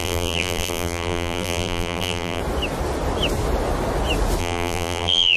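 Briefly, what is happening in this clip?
Golden eagle chicks calling while being fed in the nest.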